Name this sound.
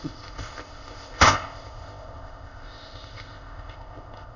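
metal cup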